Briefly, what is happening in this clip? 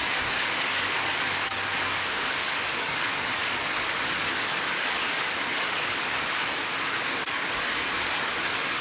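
A steady, even rushing hiss with no breaks, like heavy rain or running water.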